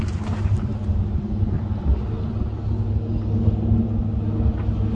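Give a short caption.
Diesel engines of heavy brush-clearing equipment running steadily, an excavator and a wheel loader with grapples.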